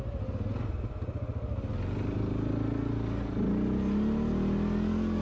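CFMoto 450L ATV engine running at low revs, then revving up about three seconds in and holding higher revs before easing off near the end.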